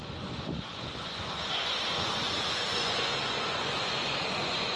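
Hamburg U-Bahn train pulling into an underground station: a loud rushing rumble of the train and its wheels on the rails, echoing in the station. It swells within the first second and then holds steady, with a high whine joining about two seconds in.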